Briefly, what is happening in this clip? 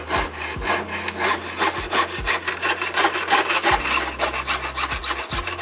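Jeweler's saw blade cutting sterling silver sheet on a wooden bench pin.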